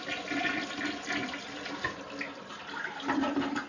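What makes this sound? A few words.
water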